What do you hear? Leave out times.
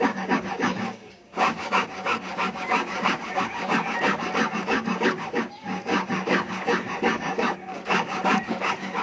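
A round file rasping the wooden edge of a speaker-cabinet cutout, widening the hole to fit a horn tweeter. It makes quick back-and-forth scraping strokes that stop briefly several times.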